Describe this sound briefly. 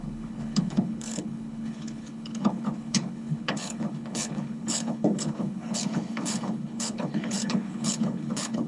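Spanner tightening the stern gland's adjusting nuts on a narrowboat's propeller shaft: a string of irregular metallic clicks and ticks, over a steady low hum. The gland is being done up evenly to compress the newly fitted packing rope around the shaft.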